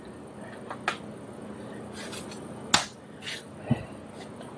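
A kitchen knife cutting strawberries held in the hand: a few scattered, short, sharp clicks and ticks over quiet room tone.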